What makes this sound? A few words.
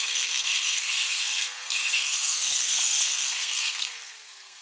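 angle grinder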